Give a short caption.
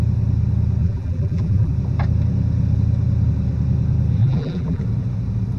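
2003 Ford Crown Victoria's 4.6-litre V8 running at low speed, heard from inside the cabin as a steady low rumble.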